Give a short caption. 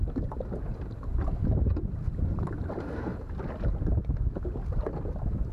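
Wind buffeting the microphone in a loud, uneven low rumble, with choppy water lapping against a small wooden boat.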